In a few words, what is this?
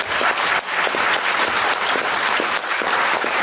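audience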